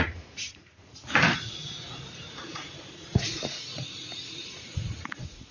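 Automatic sliding gangway door of a passenger railway coach, opening with a loud whoosh and clatter, then a second swish about one and a half seconds in. A steady hiss follows, with a few light knocks.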